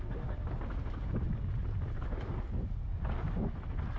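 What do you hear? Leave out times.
Wind buffeting the microphone of a helmet- or body-mounted camera on a mountain bike riding fast down a dirt trail, a steady heavy rumble. Knobby tyres on dirt and the bike's rattle come through as repeated short louder rushes over the bumps.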